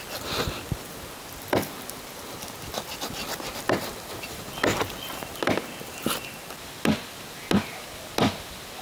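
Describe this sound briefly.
Meat cleaver chopping beef on a wooden stump chopping block.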